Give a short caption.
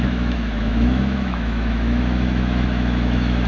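Land Rover Defender engine running steadily under load.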